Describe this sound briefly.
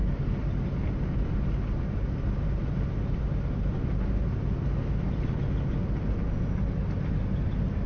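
Steady low rumble of a car's engine and tyres as it creeps along a park road, heard from inside the cabin.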